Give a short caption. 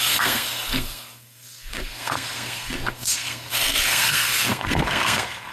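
Cloth rustling close by.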